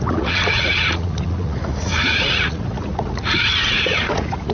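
Spinning reel being cranked in short bursts of about half a second to a second, three or four times, as a hooked lake trout is pumped in and reeled toward the boat. A low steady rumble lies underneath.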